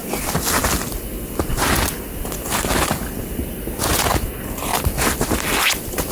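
Footsteps crunching through snow at a walking pace, a short crunch with each step, the loudest about five and a half seconds in.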